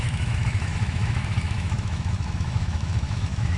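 Small motorcycle engine running at low speed as it is ridden slowly, a steady low rumble.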